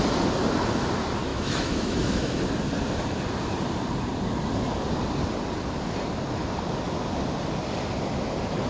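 Ocean surf breaking and washing up a sandy beach: a steady rush of water, with wind on the microphone.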